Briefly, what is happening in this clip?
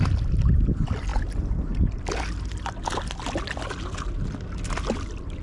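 Irregular water splashing, knocks and clicks at a kayak as a hooked trout is played and landed, over a low rumble of wind on the microphone.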